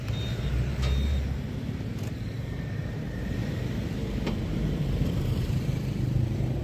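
Motor scooter under way at low speed: its small engine running steadily, with road and wind noise on the rider-held microphone.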